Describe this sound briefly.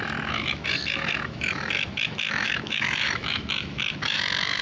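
Silver gulls calling.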